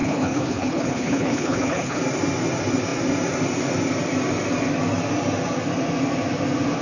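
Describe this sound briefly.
Hose-fed gas torch burning with a steady, unbroken hiss.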